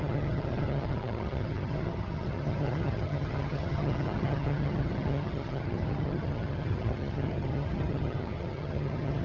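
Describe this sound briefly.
Rough sea surf breaking over offshore rocks: a loud, steady rush of crashing waves, with wind buffeting the microphone in a low rumble.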